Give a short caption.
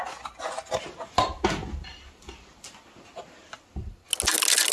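Hard plastic engine cooling shroud being handled and fitted by hand: scattered scrapes, crackles and knocks.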